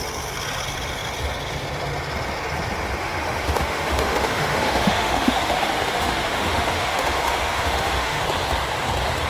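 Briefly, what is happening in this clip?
Large-scale model train, a locomotive with coaches, running along the track with a steady rolling rumble of wheels on rail. It grows a little louder later on.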